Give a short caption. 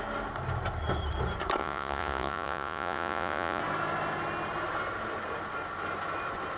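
Old tractor's engine running as it drives along, heard from inside its cab.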